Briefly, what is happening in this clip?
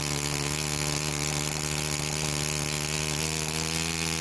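YS-115 Warbird Special four-stroke glow engine on a model airplane running steadily.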